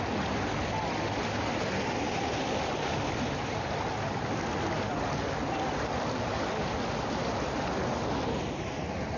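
Small waves washing against a rocky shore, a steady rushing surf sound that eases slightly near the end.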